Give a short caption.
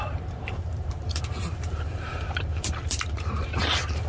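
A man chewing a mouthful of grilled beef close to the microphone.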